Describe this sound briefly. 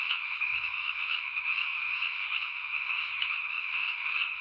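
A steady, unbroken chorus of many calling animals, high-pitched and densely layered with no pauses.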